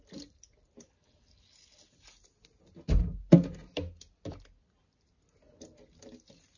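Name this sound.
sink washing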